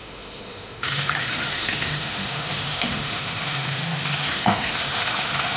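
Tomato wedges sizzling in hot oil in a wok. The sizzling starts abruptly about half a second in, with a spatula stirring through it and a single sharp knock about four seconds in.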